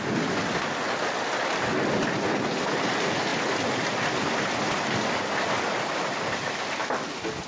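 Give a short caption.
Steady heavy rain falling and pattering on surfaces.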